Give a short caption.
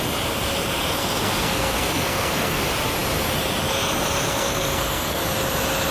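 Angle grinder with a flap disc grinding the mill scale off a hot-rolled steel rod: a steady motor whine at an even pitch under a continuous harsh rasp of abrasive on steel.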